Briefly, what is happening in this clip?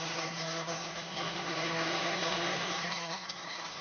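Hitachi SV12SD orbital pad sander running with a BMW fog light lens pressed against its coarse 100-grit sandpaper: a steady motor hum under a rough grinding rub.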